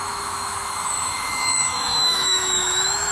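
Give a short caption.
Electric motor and propeller of an 800mm foam RC Hawker Tempest in flight, a steady high whine.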